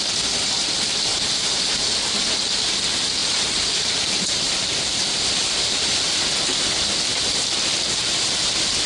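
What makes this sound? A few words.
rain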